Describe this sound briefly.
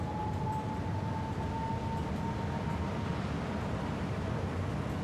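Electric MRT train pulling away.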